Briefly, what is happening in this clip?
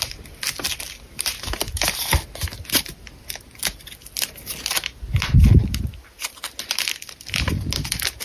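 Foil origami paper crinkling and crackling as fingers crease and pinch the folds of a paper jet.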